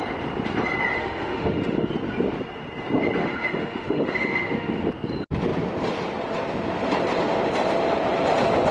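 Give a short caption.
New York subway L train pulling out of an elevated station, its electric traction motors giving a steady whine over the rumble of wheels on rail.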